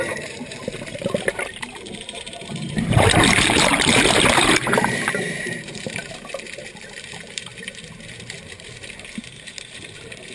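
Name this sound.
scuba bubbles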